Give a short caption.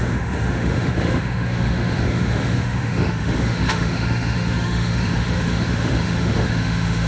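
Crawler excavator's diesel engine running steadily under working load as the machine swings, digs and dumps soil, with a few brief knocks.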